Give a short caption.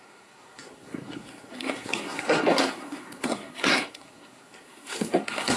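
A kitten's claws scratching and raking a fabric couch cushion.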